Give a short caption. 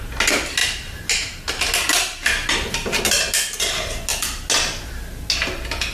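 Steel tools clicking, clinking and scraping against a heavy snap ring and the transmission case as the ring is pried out of a Ford 4F50N automatic transaxle case.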